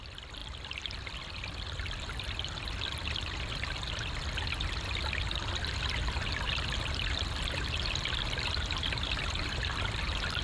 Grybeliai, Lithuania, beavers dam
Underwater microphone under the frozen beavers dam